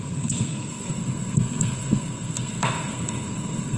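About five short, sharp computer mouse clicks, a second or so apart, over a faint steady hum.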